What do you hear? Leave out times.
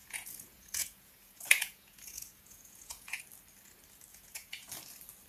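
Dry, hard soap crunching and cracking in irregular crisp snaps.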